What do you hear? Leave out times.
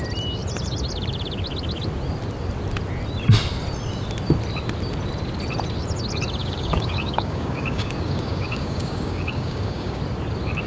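Outdoor woodland ambience.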